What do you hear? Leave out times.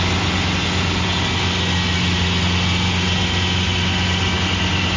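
A GM Detroit Diesel 4-71, a supercharged four-cylinder two-stroke diesel, running at a steady speed while it drives a Frick sawmill's circular saw, a constant low drone with no break.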